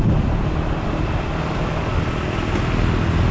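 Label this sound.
motorbike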